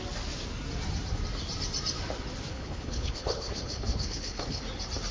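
Outdoor ambience with high, rhythmic chirping in short bursts several times over a low rumble, and a few soft knocks.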